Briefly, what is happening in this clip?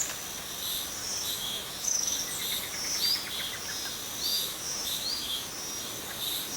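Steady high-pitched insect chorus with a pulsing buzz, with scattered short, sharp bird chirps above it.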